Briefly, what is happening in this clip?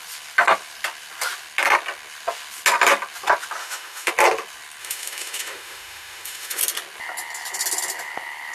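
Rubbing and scraping of wood and hardware being handled on a workbench.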